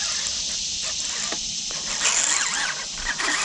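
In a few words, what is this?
reel drag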